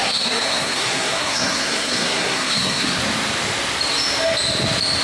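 Basketball shoes squeaking on a hardwood court during play, in short high squeaks scattered through, with a few dull thuds of the ball bouncing in the second half.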